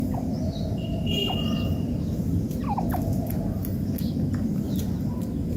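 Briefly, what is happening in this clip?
Partridge (teetar) calling.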